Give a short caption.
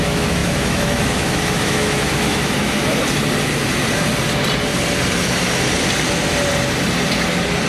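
Skid-steer loader's engine running steadily and loudly.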